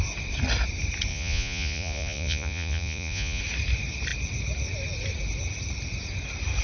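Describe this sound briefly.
Crickets chirping faintly and steadily, with a few soft clicks.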